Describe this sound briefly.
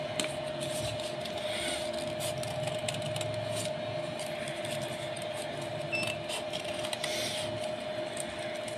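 Scissors snipping through folded golden paper.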